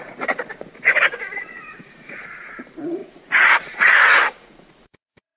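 Vultures calling: a falling squeal at the start, a few quick clicks and a short squealing call a second or two in, then two harsh, hissing calls around three and a half seconds in.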